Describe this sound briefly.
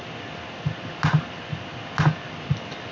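Computer mouse clicking.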